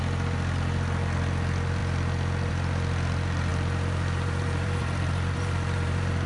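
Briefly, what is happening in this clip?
Al-Ghazi tractor's diesel engine running steadily while pulling a disc harrow through a field, heard from the driver's seat close to the exhaust stack.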